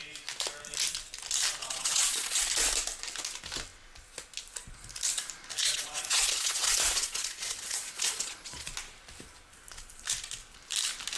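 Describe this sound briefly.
Plastic and foil wrappers crinkling and tearing as a hobby box of hockey trading cards and its packs are opened by hand, in irregular crackles and rustles.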